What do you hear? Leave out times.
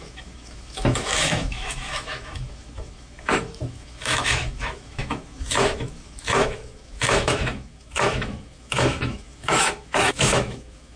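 Chef's knife cutting green chili peppers and onion on a wooden cutting board.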